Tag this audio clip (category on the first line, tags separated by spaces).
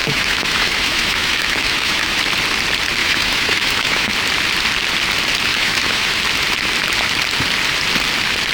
Soundscapes > Nature
sound-installation natural-soundscape nature artistic-intervention alice-holt-forest weather-data modified-soundscape raspberry-pi soundscape data-to-sound field-recording Dendrophone phenological-recording